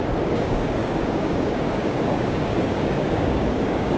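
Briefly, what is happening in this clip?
Ocean surf breaking and washing across a rock platform close by, a steady loud rush of water with no let-up.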